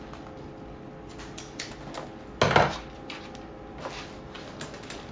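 Hand-sewing sounds at a sail repair: small clicks and clinks of scissors, needle and a metal reef ring, with a louder short rasp about two seconds in as the waxed thread is drawn through the sailcloth.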